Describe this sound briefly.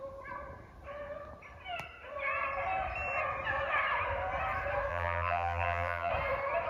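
A pack of beagles baying while running a rabbit.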